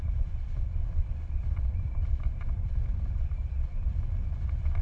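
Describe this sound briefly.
Wind buffeting the microphone of a camera on a moving bicycle, a steady low rumble with road and tyre noise beneath it.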